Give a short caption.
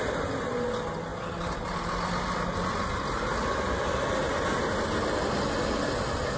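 Volvo A35D articulated dump truck's diesel engine running under load as its raised dump body comes down. Later the truck drives off and the engine fades with distance.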